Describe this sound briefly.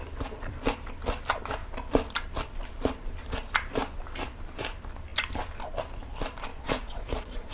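A person chewing and biting food with wet mouth clicks and crunches, over and over.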